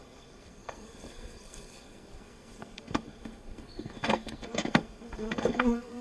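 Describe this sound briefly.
Honey bees buzzing around an open hive, a steady hum, with a few sharp knocks of hive equipment being handled.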